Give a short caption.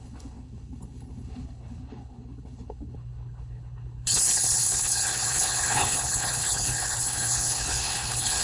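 Water running and splashing in a stainless steel sink as rice is rinsed and drained through a mesh strainer, with a few sharp clinks.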